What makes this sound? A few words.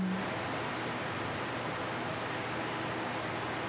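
woman's voice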